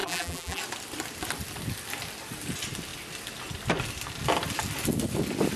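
Metal tongs tossing sliced onions and red bell peppers in a disposable aluminium foil pan: irregular scraping, clicking and crinkling of the foil with the rustle of the vegetables, busier in the last couple of seconds.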